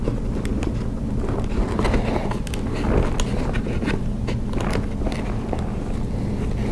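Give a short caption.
Hands handling a motorcycle helmet's padded liner and headset parts: fabric and plastic rustling and crinkling with scattered small clicks, over a steady low hum.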